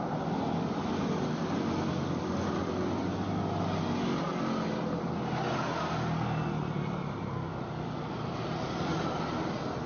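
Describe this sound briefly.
Steady jet engine noise from a Citilink Airbus A320-214's CFM56 turbofans as the airliner moves along the wet runway.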